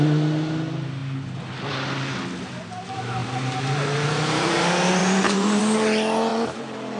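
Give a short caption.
Audi quattro rally cars, each with a turbocharged five-cylinder engine, driven hard past one after another. The engine note climbs under acceleration and drops through gear changes and as each car goes by, the passes swelling and fading in turn.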